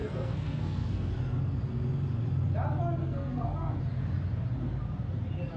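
Busy street background: a steady low rumble of traffic, with people talking briefly about three seconds in.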